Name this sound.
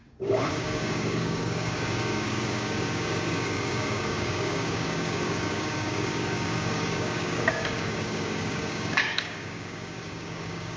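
spindle moulder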